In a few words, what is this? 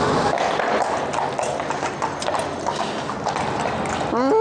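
horse hooves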